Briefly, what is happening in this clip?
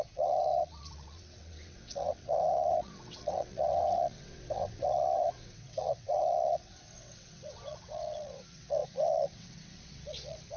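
Spotted doves cooing in repeated phrases of short, low coos.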